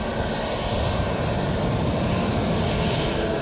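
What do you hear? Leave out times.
Boeing 737 MAX 8's CFM LEAP-1B turbofan engines running at taxi power: a steady high whine over a rumble. The sound grows louder as the airliner taxis closer.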